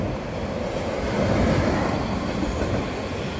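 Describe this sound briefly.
SJ electric passenger trains passing on the tracks below: a steady rumble of wheels on rails with some clickety-clack and a faint squeal.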